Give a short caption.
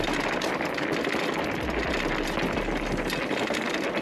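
A WaltX Dune 1 fat bike rolling fast over a rough dirt and gravel track: its wide tyres crunch over the ground under a constant fine rattling and creaking from the bike, which the rider puts down to the seat spring.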